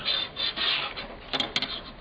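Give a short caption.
A printed paper sheet rustling as it is handled, with a few sharp clicks as a small circuit board is picked up and moved on the work mat.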